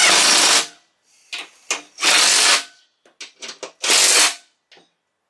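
Cordless driver with a socket running in three short bursts, each under a second, snugging self-tapping bolts into the aluminium spindle housing of a mower deck, with light clicks of tool and bolts in between.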